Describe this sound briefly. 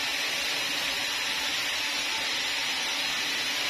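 Log band saw cutting lengthwise through a hardwood log.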